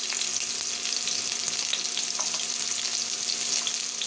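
Chopped onions, green chillies and panch phoran sizzling in hot mustard oil in a kadhai just after the onions go in: a steady hiss with scattered sharp crackles.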